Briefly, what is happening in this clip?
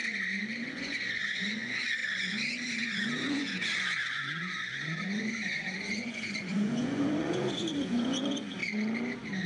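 A Corvette's V8 revving up and down in quick, repeated swoops while it spins donuts, with its rear tyres squealing continuously as they spin on the pavement.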